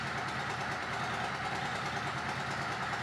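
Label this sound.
motorcycle engine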